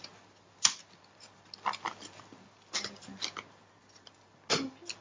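Handling noise around a training manikin's head: a scatter of short clicks and knocks with rustling between, the sharpest click about half a second in and another near the end.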